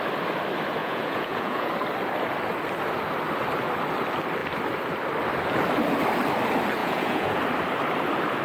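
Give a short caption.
Water rushing over a rocky ledge in a river.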